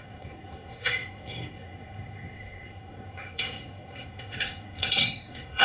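Light metallic clinks and taps as a forged steel bottle opener and a pair of blacksmith's tongs are set down on an anvil face. There are several separate knocks, some with a brief high ring, and the loudest comes near the end as the tongs are laid down.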